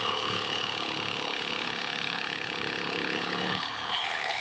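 Electric fillet knife running with a steady whine as its reciprocating blades cut a channel catfish fillet along the backbone. Its lower hum drops out near the end.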